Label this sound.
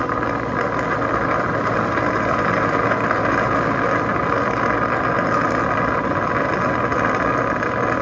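robot vacuum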